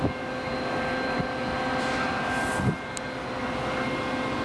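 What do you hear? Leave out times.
Metra commuter train with a diesel locomotive at the station platform.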